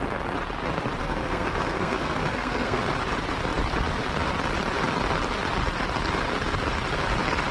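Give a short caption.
Heavy rain falling steadily.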